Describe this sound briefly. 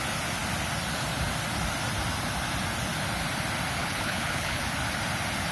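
Floodwater rushing steadily through the arched openings of a low concrete dam and churning into whitewater below: the river is running in flood after heavy rain.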